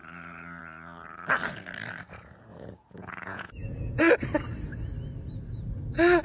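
Dogs growling in play. After a short break about three seconds in, two Shiba Inus spar with three bursts of short, high yips that rise and fall in pitch over a rough growl.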